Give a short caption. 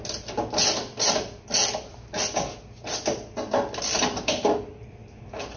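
Ratchet wrench clicking in irregular short runs, with clinks of metal on metal, as the terminal nuts on a DC reversing solenoid are tightened.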